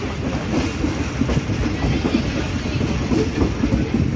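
Passenger train carriage running along the track, heard at an open window: a steady rumble of wheels on rails with irregular clatter.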